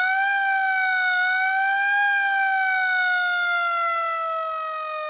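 A siren wailing: the pitch finishes climbing in the first half-second, holds with a slight waver for about two seconds, then slowly falls and fades.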